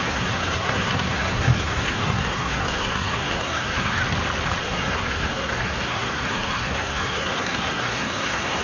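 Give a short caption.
Steady hiss of running water, even and unbroken throughout.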